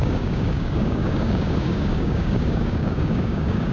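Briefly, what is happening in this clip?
Steady wind and road noise from a vehicle driving at speed, with wind buffeting the microphone: a constant low rumble.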